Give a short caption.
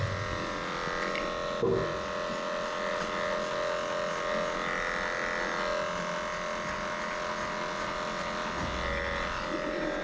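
Electric dog grooming clippers running with a steady motor whine.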